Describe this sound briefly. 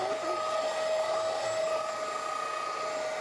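Philips electric hand mixer running at one steady speed, its motor giving a constant whine as the beaters whip an egg-and-sugar batter to a foam in a plastic bowl.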